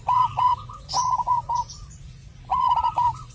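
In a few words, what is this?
zebra dove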